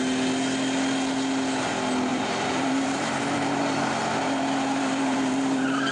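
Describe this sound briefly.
Ford AU Falcon doing a burnout.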